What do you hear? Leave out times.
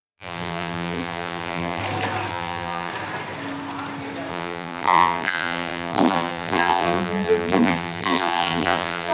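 Thick tomato masala sizzling in a kadai.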